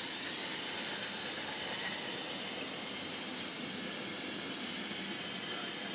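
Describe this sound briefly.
Ridable-scale live steam locomotive venting steam in a steady hiss, slowly getting quieter.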